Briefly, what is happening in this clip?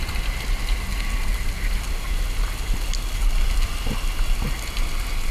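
Underwater noise heard through a camera housing.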